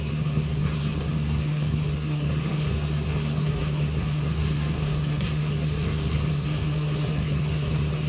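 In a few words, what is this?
engine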